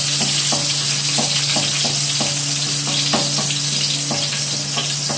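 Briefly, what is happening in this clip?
Chopped garlic sizzling in hot oil in a wok and stirred with a wooden spoon.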